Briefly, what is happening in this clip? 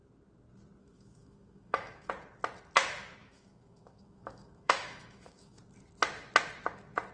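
A kitchen knife chopping hard-boiled eggs on a plastic cutting board covered with plastic wrap: quick, irregular clusters of sharp taps as the blade hits the board.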